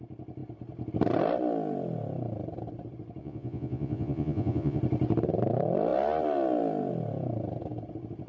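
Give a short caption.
Kawasaki Versys 650 parallel-twin engine idling and being blipped, revving up and dropping back, first through its stock exhaust with two blips.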